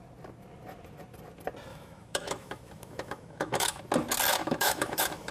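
Socket ratchet clicking in short bursts as a bolt is run in, with a few faint clicks of handling before the ratcheting starts about two seconds in.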